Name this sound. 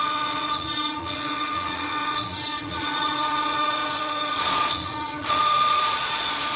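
CNC router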